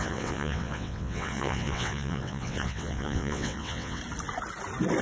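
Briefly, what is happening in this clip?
Asian elephants wallowing in a muddy pond, water sloshing and splashing as they roll and shift.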